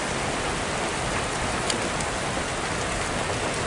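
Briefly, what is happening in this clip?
Steady rain falling.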